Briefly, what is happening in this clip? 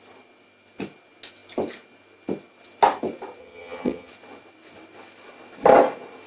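Hands mixing flour and water into dough in a glass bowl: irregular soft knocks and rubs as the bowl and dough are worked.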